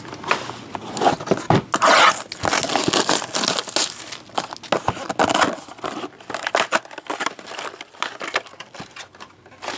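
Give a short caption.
Plastic wrappers of trading-card packs being torn open and crinkled by hand, in irregular bursts of crackling with the odd sharp knock.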